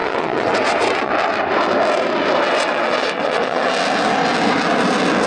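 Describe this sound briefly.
Eurofighter Typhoon's twin EJ200 jet engines running loud and steady through a display turn, afterburners lit, with a faint slowly shifting whine.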